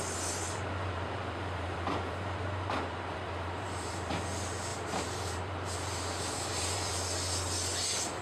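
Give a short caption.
Passenger cars of The Royal Express being hauled slowly past as unpowered rolling stock: the wheels clack in single sharp clicks over the rail joints, over a steady low hum.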